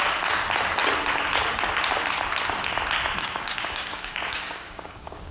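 A small group of people clapping, the applause thinning out and fading away about four and a half seconds in.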